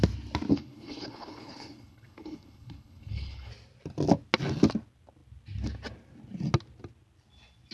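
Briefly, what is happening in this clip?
Handling noise from reloading a Nerf foam-dart blaster: irregular plastic scrapes and clicks with a few low thumps, the louder clicks coming in small clusters.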